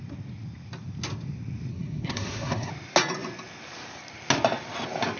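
Low wind rumble, then metal cookware clinking at a camp stove over a hiss: two sharp clanks about a second and a half apart as chopped vegetables go into a steaming stainless pot.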